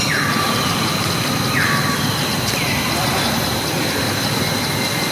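Several short, high calls, each falling in pitch, over a steady hiss and a thin, steady high tone.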